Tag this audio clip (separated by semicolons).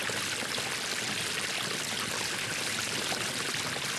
ambient; close; field-recording; loop; nature; pcmd100; pipe; stream; waterfall